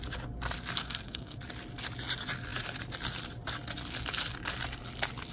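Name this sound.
aluminium foil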